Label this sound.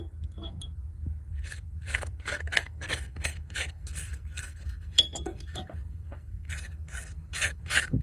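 knife scraping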